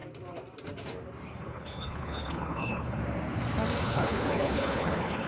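A rushing noise with a low rumble, building from about half a second in and growing louder. A few faint short high chirps come about one and a half to two and a half seconds in.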